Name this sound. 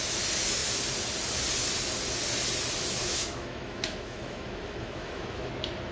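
spray gun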